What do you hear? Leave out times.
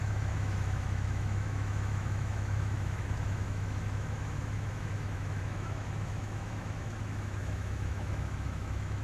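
Diesel engine of a Case N Series backhoe loader running steadily at work.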